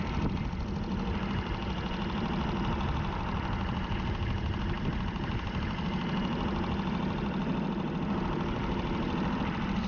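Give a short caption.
Boat outboard motor running steadily at trolling speed, with a low, even hum.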